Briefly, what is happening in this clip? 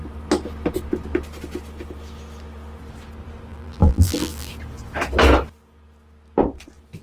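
Clicks, knocks and thuds of a rusty old submachine gun being handled, laid on a wooden table and clamped in a bench vise.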